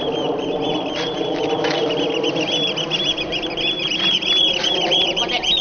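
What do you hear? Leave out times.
A dense chorus of many birds calling over one another, short high calls overlapping with lower honking calls.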